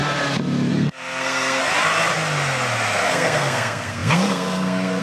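Vintage racing-car engines at full throttle: a Riley Special running hard past, then, after an abrupt break about a second in, the Halford Special accelerating up the hill. Its engine note falls away and then sweeps sharply up again near the end of the run.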